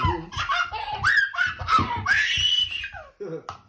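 Laughter from a small child and family members, with a long high-pitched squeal of delight about two seconds in.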